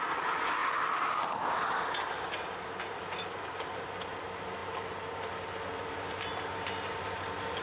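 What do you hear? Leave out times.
Freight train rolling past: steel wheels clicking over the rail.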